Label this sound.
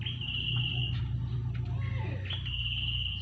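bird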